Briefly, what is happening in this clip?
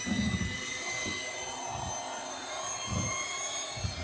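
Electric hand mixer running steadily, its beaters churning a thick banana bread batter; the motor's whine rises briefly a few times as the load on the beaters changes, with irregular low knocks and bumps underneath.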